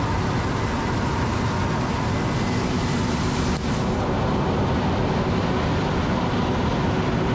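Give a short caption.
John Deere S780 combine running while shelling corn: a dense, even rumble of engine and machinery with a faint steady hum over it.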